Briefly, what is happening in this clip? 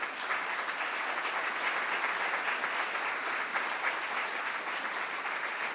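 Audience applauding.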